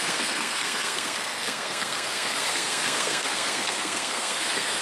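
Sea waves breaking and washing up the shore in white surf, a steady rush of water.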